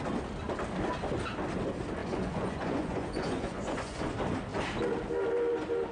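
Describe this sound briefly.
Steam-hauled passenger coaches rolling close past, wheels clicking and rattling over the rail joints.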